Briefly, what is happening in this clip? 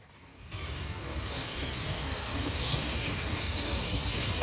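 Passenger train passing close by, its coaches' wheels rumbling on the rails.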